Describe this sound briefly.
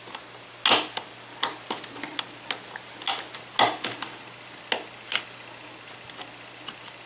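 Irregular small metallic clicks and ticks from a lock pick working the pin stacks of an EVVA euro cylinder lock under tension.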